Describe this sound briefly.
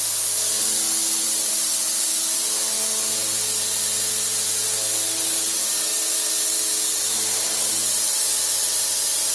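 Milling cutter on a PARPAS THS100X machining centre's TMT50 head cutting a pocket in a metal block: a pitched cutting hum whose tones drop in and out as the cutter engages and leaves the metal, over a steady loud hiss.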